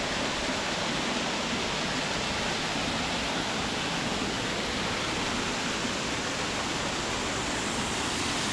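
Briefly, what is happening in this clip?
Waterfall close by: a steady, unbroken rush of falling water, an even hiss and rumble across the whole range.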